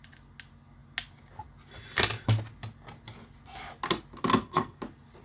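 Clicks and taps of a micro USB plug being fitted into the power socket of a bare USB cable-tester circuit board, a few light ticks at first, then several louder clicks in the second half.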